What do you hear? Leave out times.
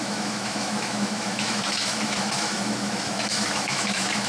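Typing on a computer keyboard.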